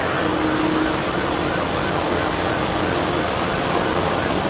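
Steady road, wind and engine noise inside a police patrol car running at about 120 mph, with a faint steady hum under it.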